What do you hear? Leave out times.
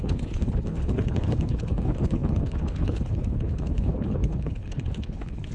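Mountain bike riding down a dirt singletrack: steady rumble of wind on the microphone with a continuous clatter of the bike and its tyres over the rough ground.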